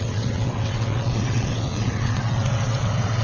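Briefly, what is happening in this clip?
Combine harvester running steadily while cutting and threshing wheat.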